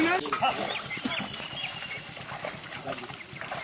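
Men's voices calling out at the start, then fainter voices with scattered splashes of fish thrashing in a seine net in shallow water.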